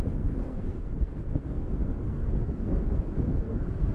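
Wind rushing over the microphone of a motorcycle rider at highway speed: a steady, loud low rumble with no clear engine note.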